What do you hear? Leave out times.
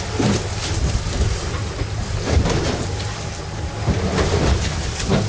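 Wind buffeting the microphone as a steady low rumble, with choppy water splashing against the boat's hull.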